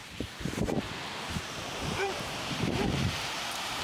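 Steady hiss of wind, with a few handling knocks in the first second and short snatches of voices.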